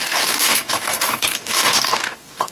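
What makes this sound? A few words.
plastic bag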